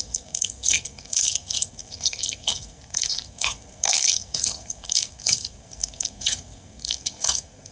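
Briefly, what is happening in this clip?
Glossy slime squeezed and kneaded by hand, making irregular short sticky clicks and pops.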